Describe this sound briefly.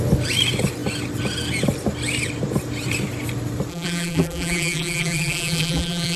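Axial SCX24 1/24-scale RC crawler's tyres clicking and knocking on wooden logs as it climbs over a log pile, over a steady low hum.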